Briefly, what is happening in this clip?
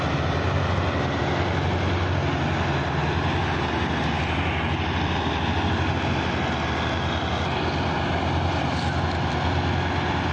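Diesel engines of two Belarus tractors running steadily under heavy load as they pull and push an overloaded sugarcane trolley.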